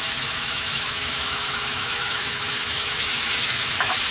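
Lemon butter sauce sizzling and bubbling steadily in a hot frying pan as a second salmon steak is laid back into it.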